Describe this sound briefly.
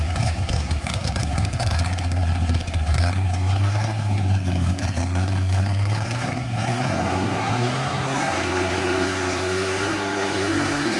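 Pulling pickup truck's engine, hitched to a weight-transfer sled, running with an uneven, choppy rumble.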